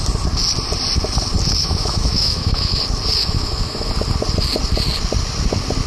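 Air whistling out of a Sony X3000 action camera's waterproof housing as seawater leaks in at depth, in irregular high-pitched hissing spurts: the sign that the housing is flooding. A dense crackle of small clicks runs underneath.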